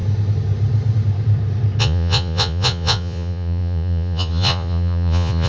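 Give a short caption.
A metal spoon clinks against the rim of a glass beaker while powder is tipped into the gold solution.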